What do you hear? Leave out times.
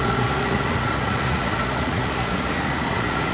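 Steady drone of running machinery: a low hum with a few faint, steady whining tones above it.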